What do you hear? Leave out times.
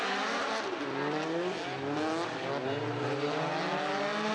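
Lotus Exige Cup 260 rally cars' supercharged four-cylinder engines revving hard, the pitch climbing and dropping again and again as they accelerate, lift and shift through the tyre-stack chicanes.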